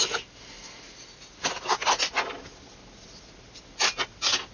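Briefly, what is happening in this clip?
Handling noise from camera filter gear: scattered small clicks and knocks.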